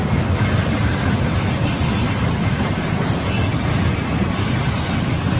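Freight train of railway tank cars rolling past, a steady noise of steel wheels running on the rails.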